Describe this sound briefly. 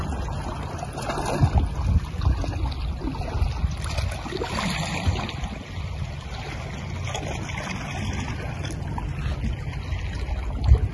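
Wind rumbling on the microphone, with small waves washing against a rocky shore.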